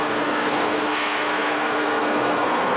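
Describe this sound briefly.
PVC hot-and-cold mixer machine running: a steady mechanical hum with a held tone, broken by several sudden rushes of hiss.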